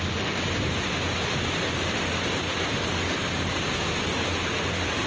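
Steady rushing noise of the sea shore, the wash of surf together with wind.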